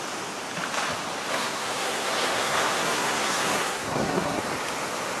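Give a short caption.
Sea surf breaking and washing over shoreline rocks: a steady rush of waves.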